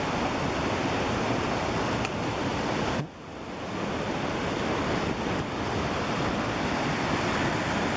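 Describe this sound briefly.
Waterfall rushing over granite rock ledges: a loud, steady rush of white water.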